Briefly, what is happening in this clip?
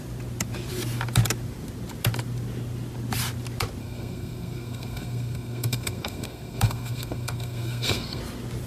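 Sparse key clicks of typing on a laptop keyboard, spaced irregularly, over a faint steady hum.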